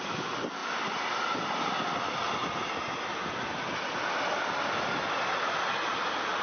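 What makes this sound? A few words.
freight train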